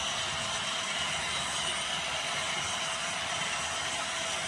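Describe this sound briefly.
HO scale model freight train running on the layout track, giving a steady mechanical hum and rolling noise with a constant whine.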